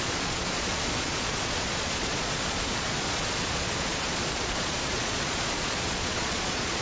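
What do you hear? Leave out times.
Loud, steady hiss of static in the recording: even and unchanging, strongest in the high end, with no other sounds standing out.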